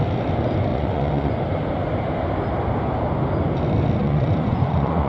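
Twin-engine jet airliner's engines running at high power as it rolls down the runway away from the listener: a steady low rumble with a noisy roar above it, growing slightly louder near the end.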